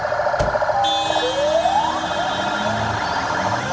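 Sirens on a convoy of police and military pickup trucks, several tones overlapping: one siren rises in pitch about a second in and another starts rising near the end, over the vehicles' engines.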